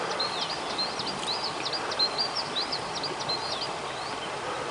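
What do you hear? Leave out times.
Steady rush of flowing river water with scattered bird chirps over it.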